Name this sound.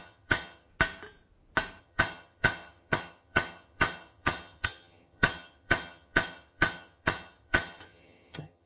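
hammer on anvil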